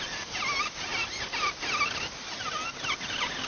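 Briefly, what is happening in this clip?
Angle grinder cutting into a cinder-block wall: a dense grinding hiss starting at once, with a squeal that wavers up and down again and again as the disc bites into the block.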